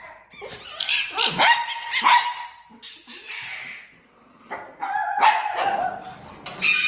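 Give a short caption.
Small dogs barking and yipping in loud bursts.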